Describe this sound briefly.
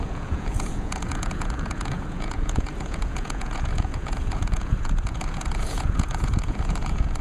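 Wind buffeting and road vibration picked up by a camera mounted on a road bike's handlebars while riding: an uneven rush of noise, heaviest in the low end, with frequent small knocks and rattles from bumps in the road.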